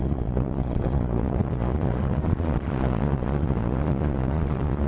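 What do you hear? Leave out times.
Steady wind rush buffeting the microphone of a camera on a moving motorcycle, mixed with the motorcycle's engine running at cruising speed.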